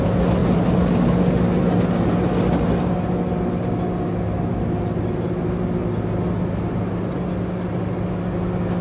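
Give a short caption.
Tracked rice combine harvester running steadily as it cuts rice: a continuous engine drone with a steady low hum, mixed with the noise of the header and threshing machinery.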